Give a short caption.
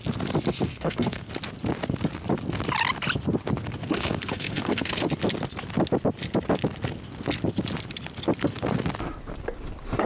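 Metal scraping and clinking against a spoked motorcycle wheel rim as a stiff old tire's bead is worked off by hand.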